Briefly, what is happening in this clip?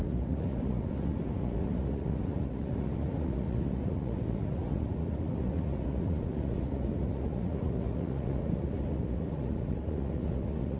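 Steady road and engine noise inside a moving car's cabin: an even, low drone with no changes.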